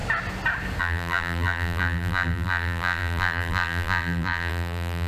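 Wild turkey calling: a run of about fourteen evenly spaced notes, about three a second, that stops about four seconds in.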